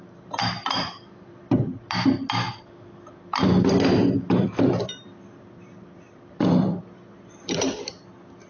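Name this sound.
metal tools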